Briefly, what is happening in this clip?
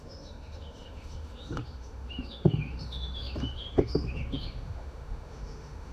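A small songbird twittering in quick, high chirps, with several sharp knocks and clicks as the air rifle is handled on its bipod on a wooden table.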